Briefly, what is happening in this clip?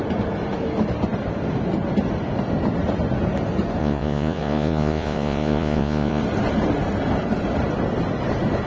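Shimla toy train on the narrow-gauge Kalka–Shimla line running steadily, heard from aboard: a constant noise of wheels on rails and the moving carriage.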